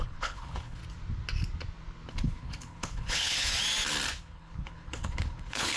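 Cordless electric screwdriver driving a screw into a plastic RC buggy chassis part, its torque clutch turned up a little. It runs for about a second near the middle and gives a short burst near the end, with small clicks of the bit and parts in between.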